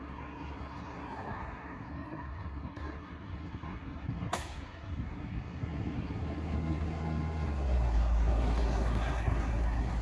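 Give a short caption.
Fire engine's diesel engine running in the station bay among road traffic noise.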